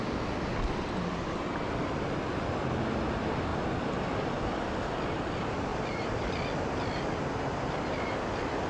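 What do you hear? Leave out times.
Wind on the microphone and surf washing in on the beach, a steady rushing noise.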